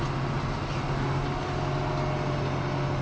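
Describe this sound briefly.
Deutz-Fahr 6185 TTV tractor's six-cylinder diesel running steadily under load, heard from inside the cab, with faint whines that rise and fall in pitch.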